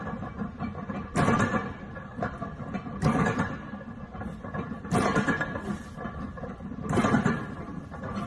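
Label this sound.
barbell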